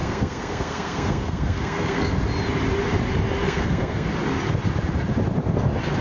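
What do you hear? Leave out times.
Diesel city buses running and pulling away from a stop, a steady mechanical drone.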